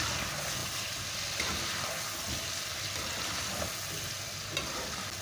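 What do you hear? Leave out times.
Chicken leg pieces sizzling in hot oil in a karahi, stirred with a spatula as ginger-garlic paste is worked in: a steady frying hiss that eases slightly.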